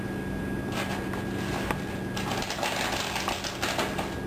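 Grated Parmesan being shaken from a shaker can onto a lasagna: a rapid, rattling patter that starts about half a second in and stops near the end.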